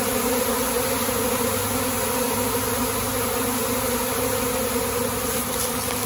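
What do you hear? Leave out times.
Honeybee swarm buzzing: a steady, dense hum of many bees on the wing as the swarm gathers on and goes into a hive box.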